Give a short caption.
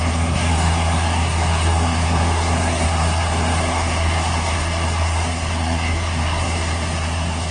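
John Deere 4955 tractor's six-cylinder diesel engine running steadily under load while pulling a 30 ft air drill. The engine grows steadily louder as the rig comes close.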